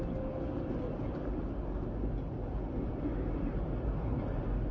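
Steady, dense roar of a large cargo plane in flight, heard from inside its hold.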